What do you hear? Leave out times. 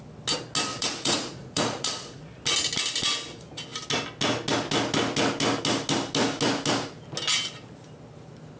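Rubber mallet striking a bent sheet-metal shroud holder against a flat steel plate to straighten it. Scattered blows come first.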